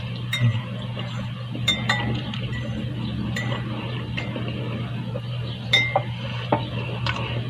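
A spoon clinking against a drinking glass while a drink is stirred: light, ringing clinks at uneven intervals, about a dozen in all, over a faint steady hum.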